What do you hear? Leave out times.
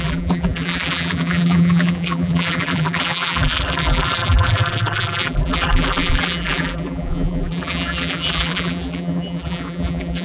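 Clear plastic zip-lock bag crinkling and rustling in bursts as it is handled and filled with fish pieces and other ingredients.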